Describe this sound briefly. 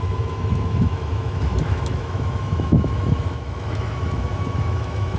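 Old, beat-up electric utility cart driving along at low speed, heard from inside the cab: steady road rumble and wind noise with a thin steady whine, and frequent knocks and rattles from the body.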